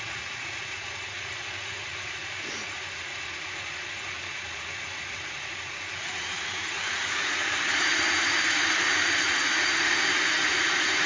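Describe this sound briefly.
Small model steam engine driving a brass flyball governor: a steady hiss with a thin whine whose pitch follows the speed.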